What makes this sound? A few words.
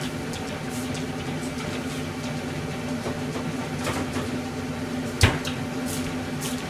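kitchen tap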